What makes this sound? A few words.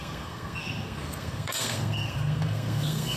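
seashell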